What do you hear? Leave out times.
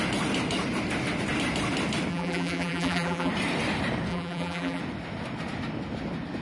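New York City Subway R160B (Siemens) train pulling out of the station, its cars running close past with wheels clattering rhythmically over the rail joints.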